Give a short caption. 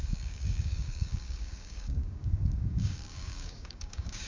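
Trials bike being ridden and hopped: the freewheel ratchet clicks and the tyres knock sharply as they land on concrete.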